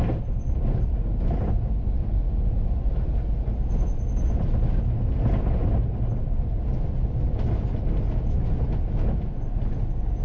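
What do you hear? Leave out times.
Scania Fencer F1 coach on the move, heard from inside near the cab: a steady low engine and road rumble with scattered rattles and clicks, and one sharp knock late on.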